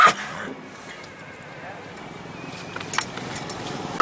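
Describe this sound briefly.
Horse whinnying.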